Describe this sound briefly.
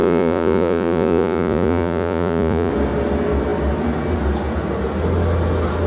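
Upright bagged vacuum cleaner running steadily while pushed across a rug: a continuous motor hum with a steady hiss of airflow.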